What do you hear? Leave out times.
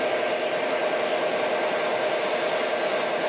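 O scale model train running along the track: a steady mechanical hum with a constant tone held at one pitch, unchanged in level throughout.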